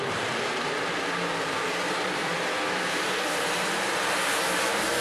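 Two drag-racing funny cars doing burnouts: their engines held at high revs with the rear tyres spinning on the track, a loud, steady, dense roar of engine and tyre noise.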